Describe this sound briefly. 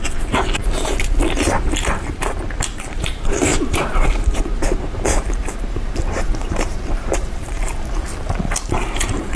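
Close-miked eating: biting into and chewing red-braised pork spare ribs, a dense run of short clicks and crunches.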